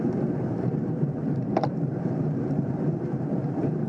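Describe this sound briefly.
Steady, low road and wind noise from a road bike ridden uphill in a pack, picked up by a camera mounted on the moving bike, with a few faint clicks.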